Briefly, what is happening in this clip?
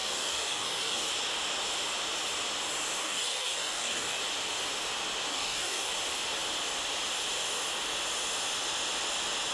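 Safety valves of steam locomotive 34046 Braunton, a rebuilt Bulleid West Country class Pacific, blowing off.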